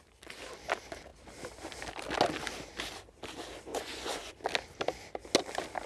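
Hands kneading and squeezing heavy, wet, very sticky groundbait in a bait bowl, giving a run of irregular short scrunching sounds.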